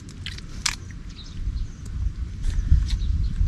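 Grilled shellfish being eaten by hand: light clicks of shells being handled and pried open, with chewing. There is one sharper crack about a second in, and a low rumble underneath.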